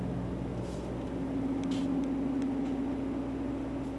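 Steady low machine hum of running equipment in an equipment-packed room, with a drone that swells briefly in the middle and a few faint clicks around two seconds in.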